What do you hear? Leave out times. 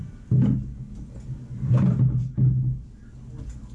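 Kitchen handling noises.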